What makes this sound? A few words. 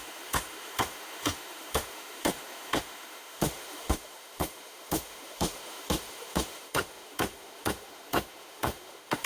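knocking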